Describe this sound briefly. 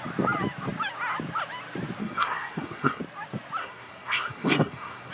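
Young border collie puppies squealing and whimpering.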